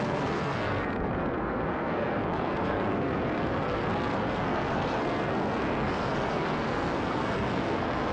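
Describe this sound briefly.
Loud, steady rush of air buffeting the microphone of a small camera carried on a radio-controlled glider in flight.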